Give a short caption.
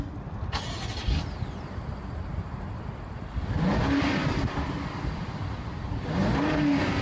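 BMW 7 Series exhausts revved while parked. First a 2014 740Li's turbocharged inline-six idles and is blipped a few times.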